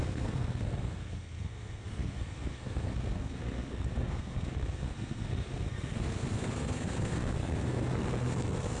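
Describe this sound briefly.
Triumph Tiger 955i's three-cylinder engine running steadily on the move, mixed with heavy wind noise on the mirror-mounted camera's microphone.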